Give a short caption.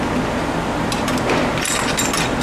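Metal tools clinking on a bicycle's reflector bolt as a screwdriver turns the bolt and an adjustable wrench holds the nut.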